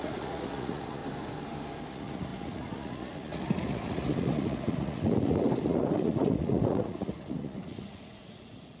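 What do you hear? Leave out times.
Diesel railbus horn sounding two short blasts.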